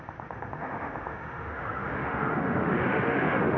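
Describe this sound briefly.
Machine-gun fire.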